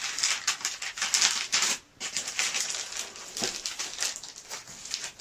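Large paper screen prints and their thin translucent cover sheets rustling and crinkling as they are handled and lifted off a stack, in a run of short crackly paper noises that fade in the last couple of seconds.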